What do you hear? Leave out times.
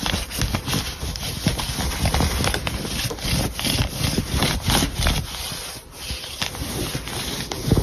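A sticky lint roller rolled back and forth over a padded fabric dog bed: an irregular rubbing with many small clicks.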